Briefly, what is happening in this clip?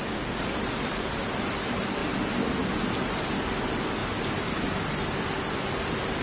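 Steady, unbroken high-pitched trilling of an insect chorus, such as crickets.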